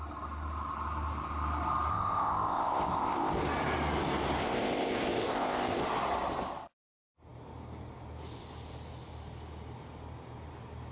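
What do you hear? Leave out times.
Diesel multiple unit trains: first a unit running along the line and growing louder.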